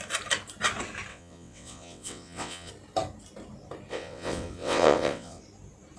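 Light clicks, taps and rustles of jewellery and its packaging being put away and picked up by hand, with a longer, louder rustle about four and a half seconds in.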